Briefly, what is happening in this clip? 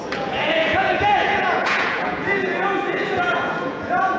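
Indoor futsal match in a sports hall: the ball is kicked and bounces on the hall floor, while players and spectators shout and call. The sound echoes in the hall.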